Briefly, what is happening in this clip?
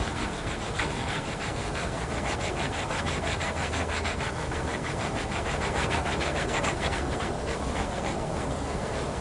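Hand sanding of cured body filler on a car's front fender: a sanding pad wrapped in sandpaper is rubbed back and forth with quick strokes, a faint, steady scratchy rubbing. The filler is being smoothed down before primer and paint.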